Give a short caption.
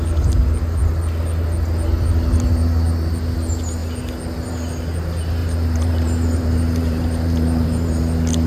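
Outdoor ambience.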